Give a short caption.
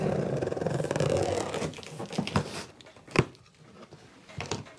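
A large cardboard box being opened and handled by hand: cardboard and packing tape scraping and rustling.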